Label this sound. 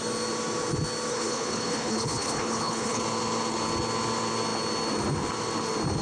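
vacuum cleaner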